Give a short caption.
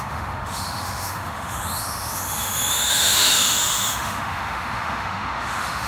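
Turnigy 1/18 scale mini electric RC stadium truck running across short grass, its motor whining in repeated bursts that rise and fall in pitch as it speeds up and passes.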